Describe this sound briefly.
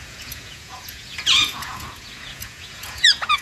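Female Alexandrine parakeet calling on and off.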